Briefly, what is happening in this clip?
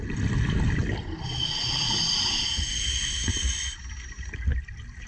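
Scuba regulator breathing heard underwater.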